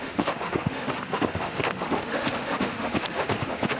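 A runner's footfalls on a wet gravel path, a steady run of short scuffing thuds heard close to the microphone.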